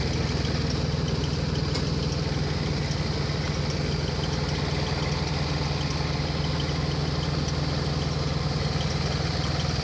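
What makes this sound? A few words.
diesel engine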